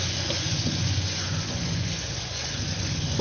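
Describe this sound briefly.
Squid, onions and masala sizzling in a non-stick pan while a wooden spatula stirs them, with a few short scrapes of the spatula against the pan. A steady low hum runs underneath.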